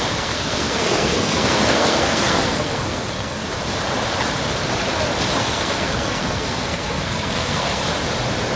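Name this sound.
ocean waves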